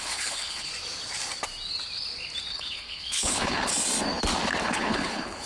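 Steady high-pitched insect buzzing. About halfway through, two loud bursts of noise and a stretch of rustling handling come over it. Near the end there are three sharp knocks as a drink can is set on the stone ledge.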